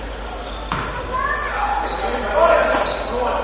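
Basketball gym sound: people chattering, short high sneaker squeaks on the hardwood court, and a basketball bouncing on the floor once, sharply, about a second in.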